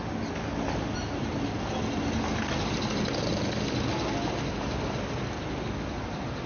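Engine of a vintage city bus running as it drives slowly past close by, with the engines of the following historic buses behind it.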